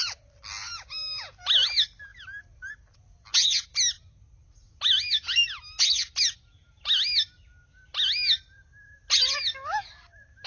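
Indian ringneck parakeets calling: short, shrill screeches that rise and fall in pitch, coming in quick clusters separated by brief pauses.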